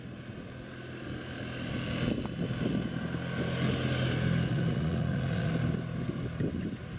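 Suzuki V-Strom motorcycle engine running steadily at low revs through a slow, tight turn. It grows louder as the bike passes close by about four seconds in, then fades.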